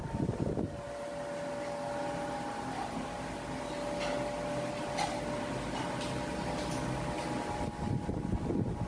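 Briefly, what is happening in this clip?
Electric fan running: a steady whirring hum.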